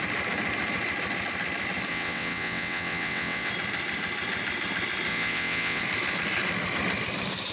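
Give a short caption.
Homemade wooden-framed bandsaw running steadily, its blade cutting a curved line through a wooden door-panel board.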